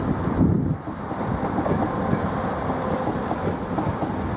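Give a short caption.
LNER InterCity 225 train, Mark 4 coaches led by driving van trailer 82222 with Class 91 electric locomotive 91119 at the rear, running slowly through the platform: wheels clacking over the rail joints with steady rumbling.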